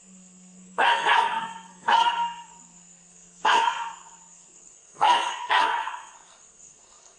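Labrador puppy barking at a ladle it is scared of: six short, sharp barks, two in quick succession, then one, one more, and a final quick pair.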